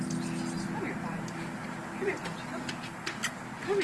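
Hummingbird wings humming in a steady low drone that fades away about a second in. Faint voices and a few soft clicks follow near the end.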